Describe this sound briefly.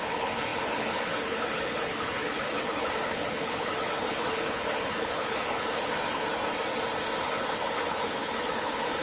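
Handheld propane torch burning with a steady hiss, its flame heating a copper pipe joint to sweat solder into it.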